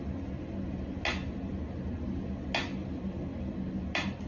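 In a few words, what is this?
metronome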